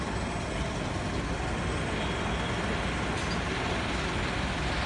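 Steady street traffic noise, a continuous low rumble of road vehicles.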